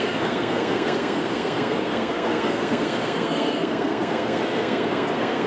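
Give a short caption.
Subway train noise in a station: a steady loud rumble and hiss of rolling stock.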